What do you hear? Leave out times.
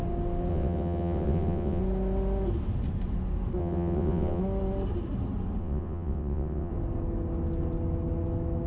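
Nissan Skyline R33's turbocharged RB25DET straight-six, heard from the cabin, pulling hard through the gears.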